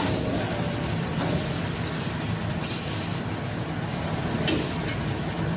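Gas wok burner running steadily under a hot wok, with the wok's contents sizzling. A few short clicks or scrapes break in about a second and a half, two and a half and four and a half seconds in.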